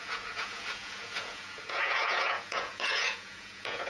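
Chef's knife chopping chives on a wooden cutting board in light, quick strokes, about three a second. About two seconds in come louder rasping scrapes of the blade across the wood, then a few sharp clicks as a spoon stirs the chives into crème fraîche in a ceramic bowl.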